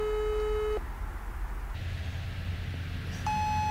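Smartphone on speaker playing the ringback tone of an outgoing call that has not yet been answered: one steady low tone about a second long, then a pause, then a shorter, higher beep near the end.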